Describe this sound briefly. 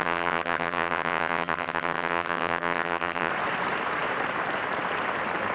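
Steady applause from a studio audience and the panel, a dense clapping without voices over it.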